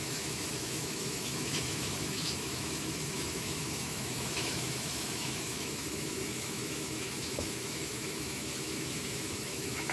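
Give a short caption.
A steady, even hiss throughout, with a few faint soft clicks.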